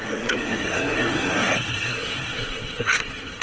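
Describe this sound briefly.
KTM 300 two-stroke dirt bike engine under hard riding, the revs rising and falling again and again through the gears.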